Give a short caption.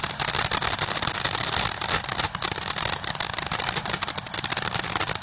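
Winda Snow Cone Jr. Lemon fountain firework spraying sparks with a steady hiss.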